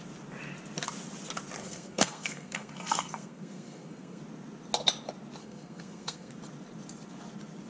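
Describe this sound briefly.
Hands handling a small camping gas canister in a woven fabric cover and threading a compact folding backpacking stove onto it: scattered clicks, taps and brief fabric rustles over steady low background noise.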